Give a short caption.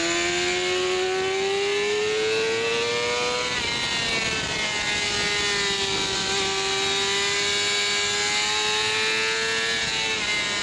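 Motorcycle engine at wide-open throttle on track, heard from the bike itself: it pulls up through the gears.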